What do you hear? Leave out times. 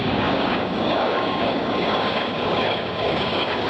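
ATR 72-500 airliner's two Pratt & Whitney PW127 turboprop engines and propellers on final approach to landing, growing louder as it nears. A steady whine runs over the engine noise and sinks slightly in pitch in the later part.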